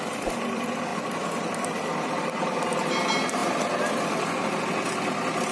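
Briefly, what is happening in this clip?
Steady diesel engine noise from a Mahindra 575 DI tractor's four-cylinder engine pulling a loaded trolley, mixed with a JCB backhoe loader's engine running close by.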